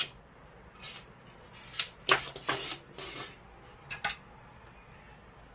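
Short clicks and scrapes of metal test leads, a clip and a tool handled against the metal terminal strips of a supercapacitor bank. The loudest click comes about two seconds in, with a few smaller ones around it.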